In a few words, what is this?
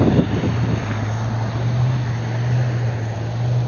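truck engine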